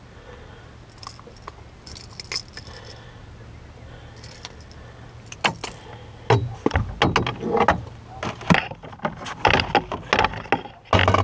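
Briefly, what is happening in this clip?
Metal clinking and rattling of pliers against a lure's hooks as they are worked out of a largemouth bass's mouth.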